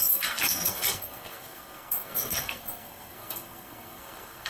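Steel chain of a hand-operated chain hoist clinking and rattling as it is pulled through by hand to lower a battery pack. A quick run of clinks in the first second, then scattered single clinks.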